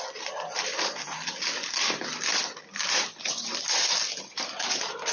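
Gift-wrapping paper being torn and crumpled by hand as a present is unwrapped, in a string of irregular rips and rustles.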